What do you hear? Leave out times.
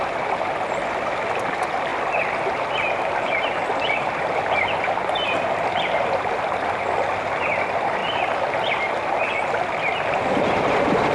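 Running water like a stream.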